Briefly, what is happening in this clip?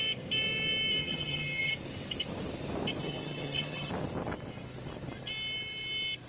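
Quad bike (ATV) engines running steadily as a convoy drives along. Several bursts of rapid, repeated horn beeps sound over the engines at intervals.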